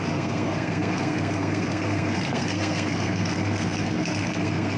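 Noodles, potato and onion sizzling steadily in a pan on a gas stove. From about halfway through, light scrapes and taps of a wooden spatula stirring in the masala.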